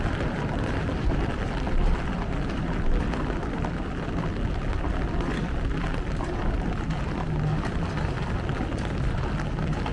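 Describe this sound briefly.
Steady hiss of light rain and wet traffic on a city street.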